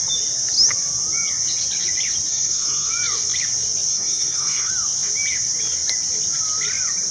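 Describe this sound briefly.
A steady, high-pitched insect drone.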